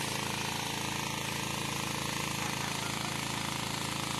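Electric arc welding on a steel pipe fence joint: the arc's steady, even crackle and hiss, with a steady hum underneath.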